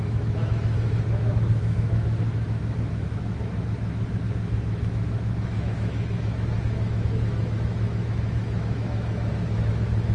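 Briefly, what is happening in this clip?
Bugatti Veyron Grand Sport Vitesse's quad-turbo W16 engine idling, a steady low hum with no revving.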